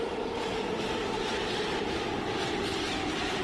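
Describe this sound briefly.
RATP MF67 steel-wheeled metro train pulling into a station and slowing.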